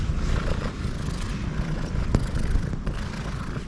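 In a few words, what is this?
cat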